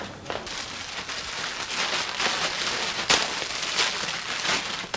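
Plastic-wrapped bags of marshmallows crinkling and rustling as they are grabbed from a shelf and crammed into a plastic carrier bag, a dense crackling with sharper crackles.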